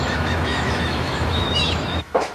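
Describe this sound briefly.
Gulls calling over a steady low rumble.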